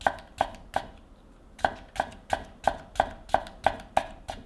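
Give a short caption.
Kitchen knife cutting a carrot on a ginkgo-wood cutting board, each stroke ending in a crisp knock of the blade on the wood.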